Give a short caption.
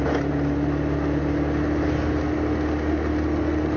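The rider's own motorcycle engine running steadily while cruising along a street, with road and wind noise.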